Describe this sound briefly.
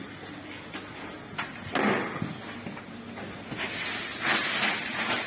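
Kitchen handling noises.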